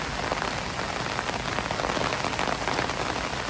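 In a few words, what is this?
rain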